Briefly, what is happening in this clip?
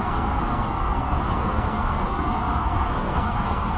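Steady city traffic noise: a continuous wash of cars and trucks on the surrounding streets, with no single event standing out.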